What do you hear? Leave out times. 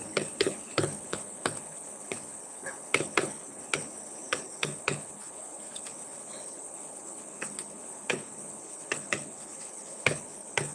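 A chukar partridge pecking at a laptop screen: sharp beak taps on the glass, in quick irregular runs of two to several.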